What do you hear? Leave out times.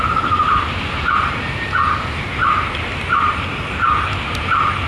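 An animal calling.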